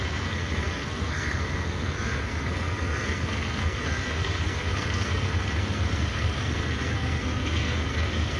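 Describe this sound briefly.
Diesel engine of a passenger train running steadily at low revs, a continuous low rumble.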